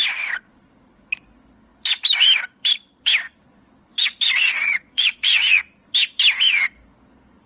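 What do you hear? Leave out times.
Cockatiel calling right at the phone's microphone. First come short bouts of scratchy chatter.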